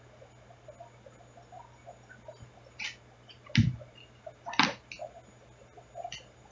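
Aquarium sound heard through a camera submerged in the tank: a steady low hum under faint, frequent small pops and ticks in the water. About halfway through come three sharp knocks, the two loudest about a second apart.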